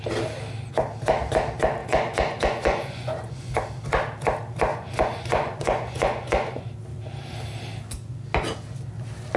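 Chef's knife dicing soft mango on a plastic cutting board: quick, even knocks of the blade on the board, about four a second. The knocks stop about six and a half seconds in, with one more knock near the end.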